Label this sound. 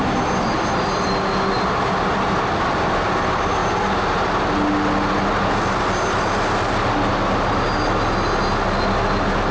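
truck engine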